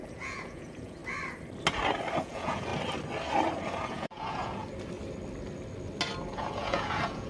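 Long wooden paddle stirring a large iron kadai of thick, simmering chicken gravy, with the gravy sizzling and sloshing against the pan.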